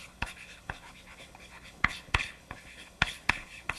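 Chalk writing on a blackboard: a string of irregular sharp taps and short scratchy strokes as letters are chalked onto the board.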